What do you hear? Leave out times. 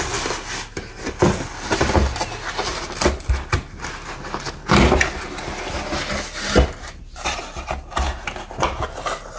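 Cardboard box being opened by hand: scratching, tearing and flaps rubbing, with irregular knocks and taps.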